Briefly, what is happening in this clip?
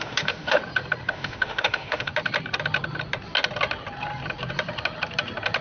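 Hand tools clicking, tapping and clinking on the metal of a motorcycle's cylinder head as it is worked on and taken apart.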